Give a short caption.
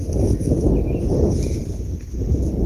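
Wind buffeting the microphone in gusts.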